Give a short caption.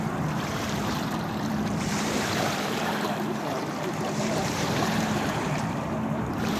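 Boat engines running with a steady low hum over water and wind noise.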